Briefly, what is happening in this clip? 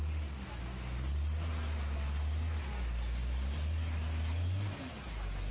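Six-wheel (6x2) diesel cargo truck's engine pulling in a low gear through a tight hairpin bend, a deep steady drone.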